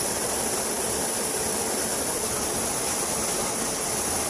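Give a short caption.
Steady jet engine and airflow rush heard from inside a jet's cockpit in flight, unchanging throughout.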